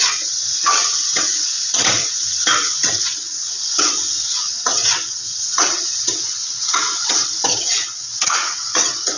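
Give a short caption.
Brinjal, green chilli and tomato pieces sizzling in oil in a pan while being stirred with a spatula, with rapid repeated scrapes and knocks of the spatula against the pan.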